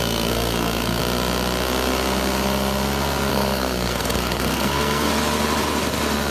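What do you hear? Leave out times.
Snapper 3200 single-stage snowblower's 3 HP Tecumseh engine running under load as it augers through deep snow and throws it. The engine note sags and recovers several times as it digs in.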